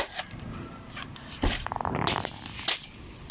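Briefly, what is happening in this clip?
Machete chopping the thick husk off a young green coconut.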